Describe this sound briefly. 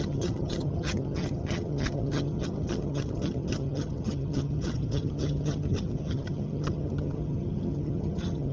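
Hunting knife scraping the large scales off a red drum, in quick repeated strokes, each a short rasp.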